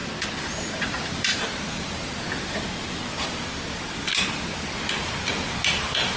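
A handful of sharp, irregular clicks and taps, about eight in all and a little more frequent near the end, over a faint low hum.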